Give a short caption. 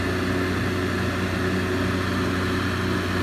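Electric fan running with a steady low hum.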